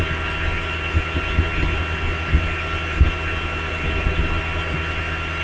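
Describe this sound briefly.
Steady electrical hum with a faint high-pitched whine, broken by a few soft low thumps.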